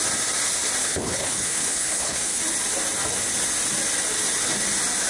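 Steady hiss from an automatic laser welding machine for pillow plate heat exchangers, with one sharp click about a second in.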